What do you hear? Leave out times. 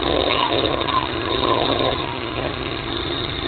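Night-time wildlife calls.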